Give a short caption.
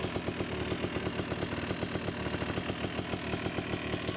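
Honda TRX250R's two-stroke single-cylinder engine idling steadily, with rapid even firing pulses, during its first heat cycle of break-in.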